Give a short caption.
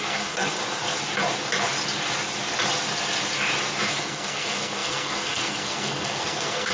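Pork belly cubes sizzling in oil in a frying pan over high heat, stirred with a wooden spatula that knocks and scrapes against the pan now and then.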